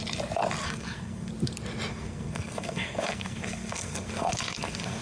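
A few scattered crunches of a treat being chewed, the loudest about half a second in and another near the end.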